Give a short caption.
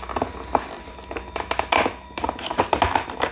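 Hard plastic panels of a Napolly locker cabinet being handled and fitted: scattered clicks, knocks and rustling.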